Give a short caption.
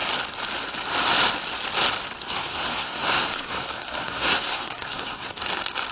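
A tarp crinkling and rustling as it is unfolded, shaken out and draped over a wooden ridgepole.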